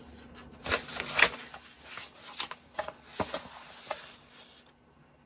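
Paper rustling as the pages of a paperback prayer journal are turned and handled: a run of crisp rustles and flicks over a few seconds, loudest about a second in.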